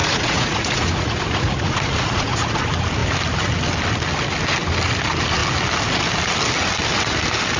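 Grass blades and leaves rustling close up as a hand and sleeved arm push through them, with many small crackles and snaps.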